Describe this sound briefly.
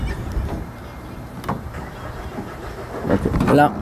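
Car bonnet being released at its safety catch and lifted open.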